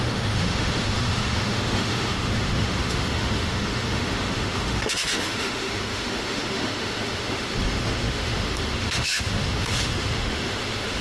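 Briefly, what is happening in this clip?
Metal dalgona tools, a flat steel press and a cutter mould, clicking and tapping sharply on the slab as the melted sugar candy is pressed flat and stamped.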